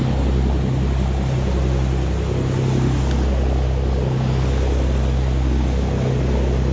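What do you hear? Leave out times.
Sportfishing boat's engine running steadily, with wind noise on the microphone.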